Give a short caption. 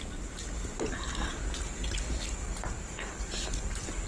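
Two people eating rice and chicken curry by hand and chewing, with many small irregular mouth clicks, over a steady low hum and a faint high whine.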